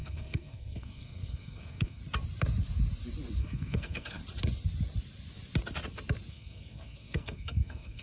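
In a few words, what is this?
soccer ball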